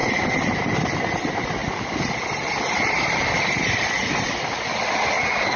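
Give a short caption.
Vy class 74 (Stadler FLIRT) electric multiple unit moving past along the platform.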